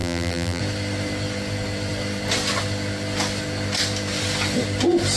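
Steady low electrical hum with a few light clicks and taps over it, the loudest near the end.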